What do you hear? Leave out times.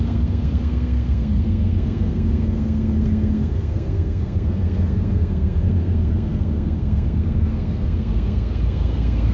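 Scania N230UD OmniCity bus's Euro 4 Scania DC9 five-cylinder diesel with ZF Ecomat 5HP500 automatic gearbox, heard from inside the passenger saloon while the bus is under way. A steady low rumble with a humming tone that changes pitch a few times as the bus drives on.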